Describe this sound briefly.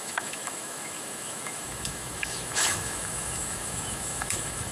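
Steady high-pitched drone of insects.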